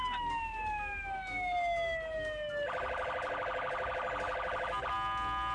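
Police car siren: a tone that sweeps up, then slides slowly down for about three seconds, then switches to a fast warbling yelp that runs on.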